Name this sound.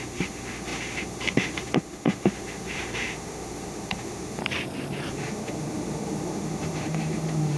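hum and clicks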